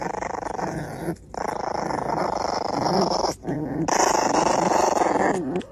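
Puppy growling over a bone it is gnawing and guarding from another dog, in three long rough bouts with short breaks between them.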